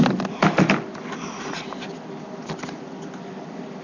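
A few sharp knocks and clicks within the first second, then low room noise.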